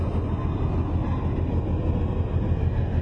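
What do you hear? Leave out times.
A heavy vehicle running with a continuous rumble, and frequent clanks and rattles throughout.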